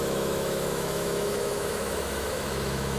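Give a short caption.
1990 Olivetti CNC horizontal boring mill running: a steady machine hum with several held tones, the deepest of them shifting now and then.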